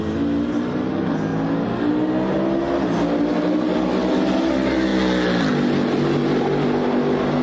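Twin-turbo V8 of the Toyota/Lexus GR GT3 race car accelerating toward and past, its engine note climbing in pitch and then dropping sharply about two-thirds in as it goes by.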